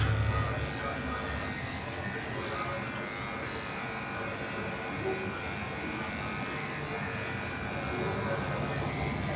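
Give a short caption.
Corded electric dog-grooming clippers buzzing steadily while shaving a shih tzu's coat.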